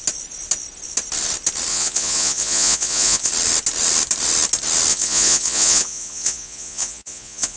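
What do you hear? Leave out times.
Grasshopper clicking.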